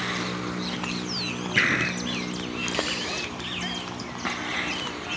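Many birds chirping in a dawn chorus over a steady low motor hum. A brief noisy rustle about two seconds in is the loudest moment.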